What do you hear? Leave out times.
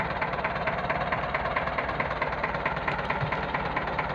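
Ford farm tractor engine running steadily under load, with a fast, even knocking beat, as it tows a loaded trailer.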